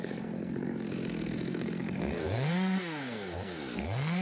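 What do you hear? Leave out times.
Top-handle chainsaw running in a tree, revved up and let fall back again and again while cutting limbs.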